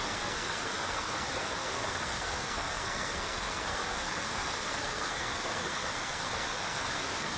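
Small waterfall in a stream bed, its water rushing steadily.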